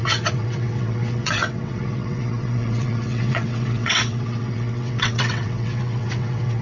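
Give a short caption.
Metal spoon scraping and clinking against an open tuna can and a ceramic bowl as tuna is scooped out, in scattered sharp clinks.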